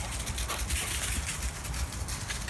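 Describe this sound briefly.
Several dogs running and playing over dry leaf litter, their paws rustling and crunching the leaves in quick irregular footfalls.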